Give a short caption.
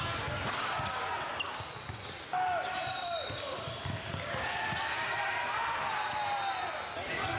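Live basketball game sound in a gym: a ball bouncing on the hardwood court, with players and spectators calling out and the echo of a large hall.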